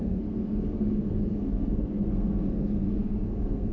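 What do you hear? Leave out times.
A vehicle on the move: steady engine and road rumble.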